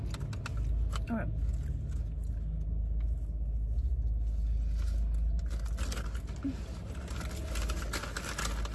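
A person biting into and chewing a glazed cronut, with crinkling of the paper pastry bag near the end, over a steady low rumble inside the car.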